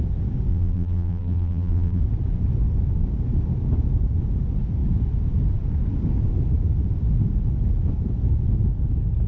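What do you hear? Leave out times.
A steady low rumble throughout. Late on, an engine passes by, its pitch falling as it goes.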